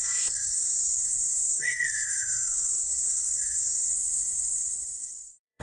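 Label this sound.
japanese tit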